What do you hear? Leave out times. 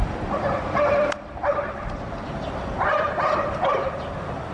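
A dog barking in short runs of a few barks.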